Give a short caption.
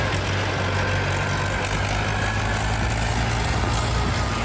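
Mahindra 475 DI tractor's diesel engine running under load as it pulls a heavily loaded trailer of soil.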